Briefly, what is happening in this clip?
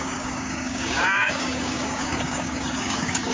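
Steady low engine hum with light water sounds around a small boat at the bank.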